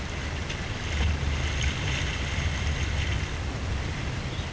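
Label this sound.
sailboat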